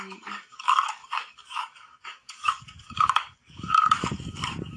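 Close crunching and biting of frozen coloured ice, a series of crisp crunches about two a second. From about halfway through, a deeper chewing rumble joins them.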